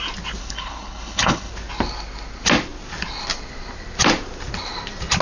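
Four sharp clicks, a little over a second apart, from a small model hit-and-miss engine whose crankshaft is being turned by hand against the compression of its piston. The spark plug and port holes are covered so that the cylinder holds compression.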